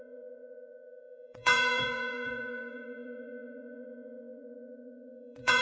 Le Bourg, Tourouvre au Perche, France - Bivilliers - Église St-Pierre
Bivilliers (Orne)
Église St-Pierre
Le Glas